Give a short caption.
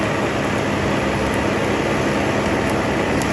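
Usewood compact wheeled forestry harvester running, its engine and hydraulics working the crane and harvester head, with the engine loading up in deeper surges now and then.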